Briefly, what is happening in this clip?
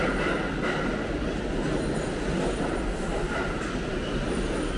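New York City subway train running in the station at the platform, a loud, steady rumble of wheels and motors.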